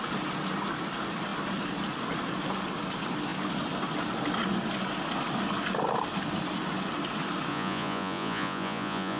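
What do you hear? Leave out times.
Water swirling steadily down a whirlpool drain hole, a constant churning rush.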